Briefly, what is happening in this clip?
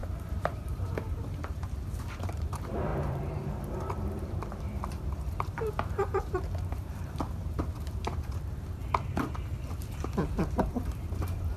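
Chickens clucking quietly while they feed, with many short sharp taps of beaks pecking grain from a plastic tray.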